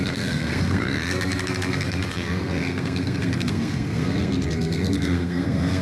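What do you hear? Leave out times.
Several motorcycle engines running together, their pitch rising and falling as the bikes rev and ride past at low speed.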